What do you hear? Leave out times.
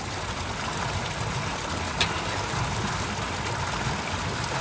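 A metal ladle scoops stew from a cast-iron wok into a steel basin.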